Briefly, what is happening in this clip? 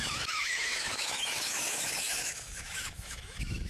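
High-pitched squealing whine of an RC rock buggy's brushless motor and gearing as it crawls over the dirt course, wavering in pitch with the throttle over a low rumble.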